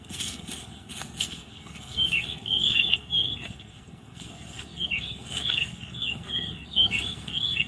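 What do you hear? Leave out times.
A machete blade scraping and knocking against hard, dry dirt in quick, irregular strokes.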